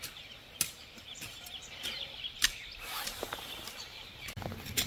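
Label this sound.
rooster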